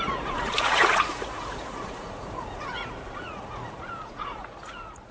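A flock of birds calling, many short overlapping calls that curve in pitch, with a brief burst of rushing noise about half a second in; the sound fades out near the end.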